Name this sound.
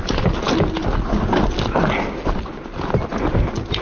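footsteps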